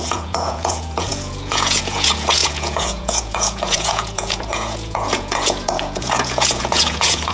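A utensil clinking and scraping against a bowl as a yogurt, garlic and spice marinade is stirred. It gives many quick, irregular clicks, several a second.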